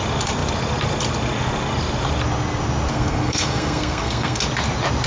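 Scattered light clicks and ticks of a thin steel dropper-post cable and its housing tapping against a mountain-bike frame as the cable is threaded through, over a faint low hum.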